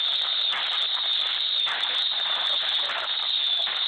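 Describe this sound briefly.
Fireworks going off from a truck in a continuous barrage: a dense, unbroken crackling and hissing, loud and steady.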